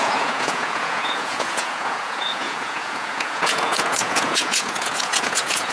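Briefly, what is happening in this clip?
Vinyl wrap film being cut with a razor blade and pulled off the grille: scattered clicks and crackles.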